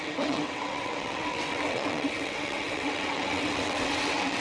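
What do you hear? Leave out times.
JR Shikoku 1000 series diesel railcar heard from inside while running along the line: a steady engine drone over wheel and running noise.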